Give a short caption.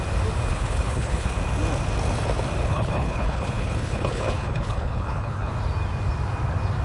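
Steady low rumble of a jet airliner's engines climbing away out of sight into fog.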